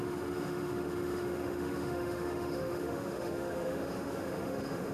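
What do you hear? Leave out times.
Concrete mixer truck's diesel engine running and its tyres on the concrete road, heard from inside the cab as it drives along. The engine is a steady hum over road noise.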